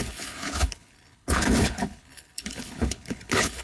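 Cardboard boxes being handled and packing tape slit with a box cutter: short scraping and rustling bursts with a few knocks, the loudest about halfway through. The sound cuts out to dead silence twice, briefly.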